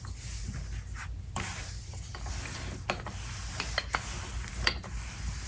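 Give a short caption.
Wooden rolling pin rolling pizza dough across a floured silicone mat: faint rubbing with scattered light clicks, over a low steady hum.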